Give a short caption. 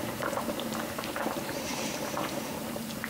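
Kitchen tongs clicking against a soup pot as bone-in chicken thighs are lifted out of simmering soup.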